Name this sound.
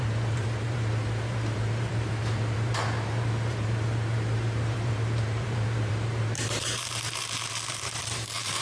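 welding arc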